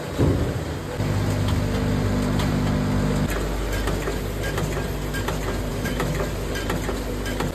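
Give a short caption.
Snack-packaging machinery running: steady mechanical noise dense with rapid clicking and rattling.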